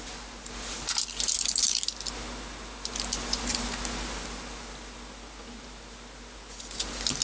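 Plastic YJ ChiLong 3x3 speedcube, freshly lubricated and tensioned, being handled and its layers turned: a quick cluster of plastic clicks about a second in, a quieter stretch, then more clicking near the end.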